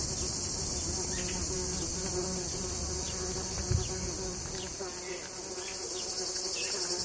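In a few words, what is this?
insects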